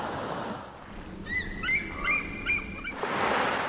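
Open-air ambience over the sea: a steady wash of wind and water. A quick run of short, high chirps comes from about one and a half seconds in until about three seconds, and the hiss swells near the end.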